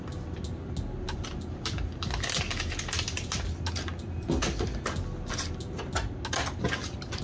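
Irregular light clicks and rustles of hands handling laptop RAM sticks and their anti-static bags, with a few sharper clicks.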